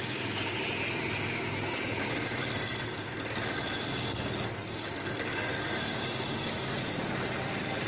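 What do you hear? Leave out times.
Homemade wood lathe running while a hand-held turning tool cuts and scrapes a spinning palm-wood blank: a steady motor hum under continuous scraping of the tool on the wood.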